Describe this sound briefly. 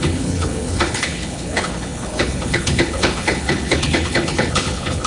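Steady background hiss.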